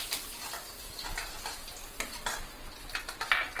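A metal spoon scrapes and clinks against a kadhai, stirring spices in hot oil and ghee for a tadka. Under it a light sizzle thins out in the second half.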